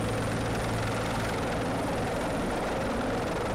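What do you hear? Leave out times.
Helicopter hovering close by: a loud, steady rotor and engine noise with a constant low hum.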